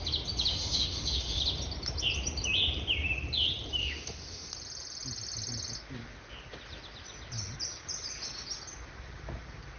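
Songbirds singing. First comes a quick series of high notes, then a few falling slurred notes, then a high, even trill lasting about two seconds, and more high chirps near the end. A low rumble runs under the first half.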